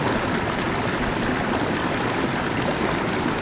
Pikes Peak Greenway Trail, Colorado Springs, CO, USA - Monument Creek Rapids
Water moving over rocks and submerged PVC pipe in a small waterfall in Monument Creek